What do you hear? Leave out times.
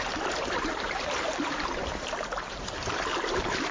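Flowing river water around a wading angler, an even rushing noise.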